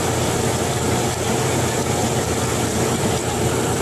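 Steady mechanical hum and water wash of a running gravity shaker table, as ore slurry and wash water flow across its shaking deck.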